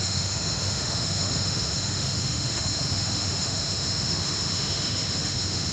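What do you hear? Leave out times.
A steady chorus of insects with a rapid, pulsing trill, over a low steady hum.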